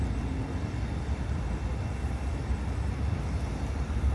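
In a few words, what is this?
background rumble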